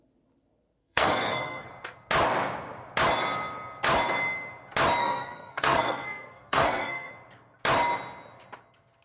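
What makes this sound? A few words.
pistol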